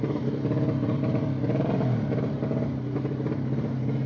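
A tuned four-stroke underbone drag bike's engine running hard at high, fairly steady revs.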